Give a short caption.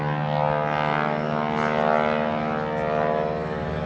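Propeller engine of a small aerobatic airplane droning overhead, a steady pitched drone whose higher tones waver as the plane manoeuvres.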